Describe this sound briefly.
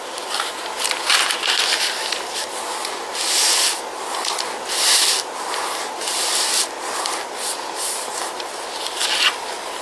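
A square of origami paper rustling and crinkling as it is folded and creased by hand.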